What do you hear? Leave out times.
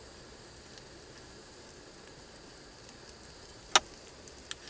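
Eggs sizzling faintly in a frying pan on a small gas-canister camp stove, with scattered clicks and taps of a utensil against the pan and bowl; one sharp click is the loudest.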